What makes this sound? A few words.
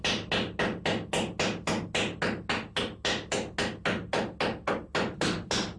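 hammer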